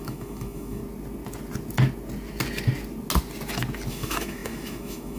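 Tarot cards handled on a table: a few sharp clicks and taps of card stock as cards are slid and set down, the loudest about one and a half seconds in.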